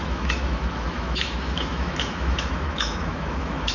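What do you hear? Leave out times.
Close-up chewing of stir-fried dried tofu strips, heard as a dozen or so scattered wet clicks and smacks, with chopsticks working the pan, over a steady low hum.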